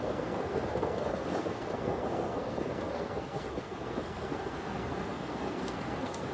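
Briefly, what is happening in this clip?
Combine harvester running loud and steady as it travels.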